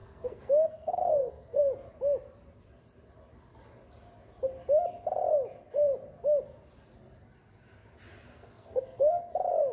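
Spotted dove cooing: three phrases about four seconds apart, each a run of four or five short rising-and-falling coos with a longer, louder note near the middle.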